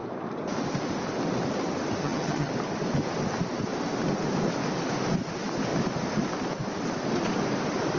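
Wind blowing through a forest's bare branches and the dry leaves still on them: a steady rushing noise. A brighter hiss joins about half a second in.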